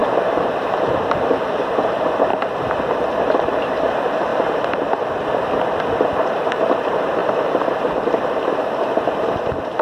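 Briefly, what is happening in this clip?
Heavy thunderstorm rain pouring steadily, a dense hiss scattered with the ticks of drops hitting surfaces.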